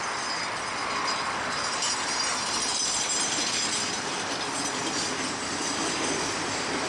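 The petrol engine of a 2003 Mitsubishi Colt, started from the remote fob, running steadily at idle with a rattly clatter. There is one sharp click about two and a half seconds in.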